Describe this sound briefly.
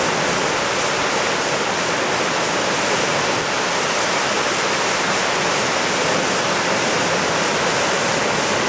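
Lepreau Falls, a wide stepped waterfall, pouring over rock ledges into a pool: a steady rush of falling water.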